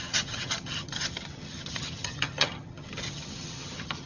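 Scissors snipping through a sheet of white book-cover material cut from a roll: a run of short snips that stop about two and a half seconds in, over a steady low hum.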